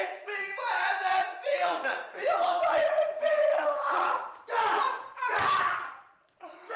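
Several voices laughing and shouting together in loud, drawn-out jeering cries, in bursts with short breaks.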